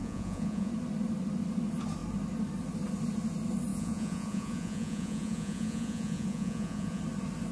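JCB 3DX backhoe loader's diesel engine running steadily while the backhoe arm is swung and raised, a constant low hum with no sharp knocks.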